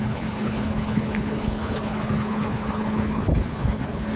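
Roadside vehicle noise and wind on a phone microphone, under a steady low hum, with a single thump about three and a half seconds in.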